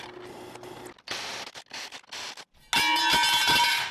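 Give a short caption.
A drill press running steadily while its bit cuts holes through a metal plate.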